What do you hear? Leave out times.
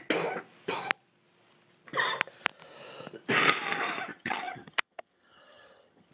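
A sick man coughing loud and hard in several fits with short pauses between them. It is a chesty cough from a flu-like illness that has lasted weeks.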